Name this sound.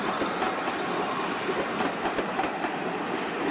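steam train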